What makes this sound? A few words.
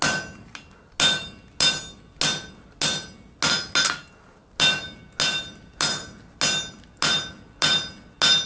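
hammer on anvil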